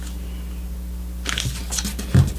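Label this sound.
paper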